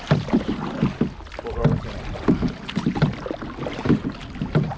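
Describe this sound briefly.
Canoe paddles dipping and splashing in the water in irregular strokes, with wind buffeting the microphone.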